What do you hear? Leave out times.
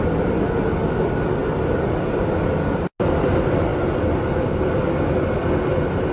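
Steady, loud engine-room drone of the ship's Wärtsilä 8L50DF dual-fuel eight-cylinder inline engines running, with a few steady tones over a low rumble.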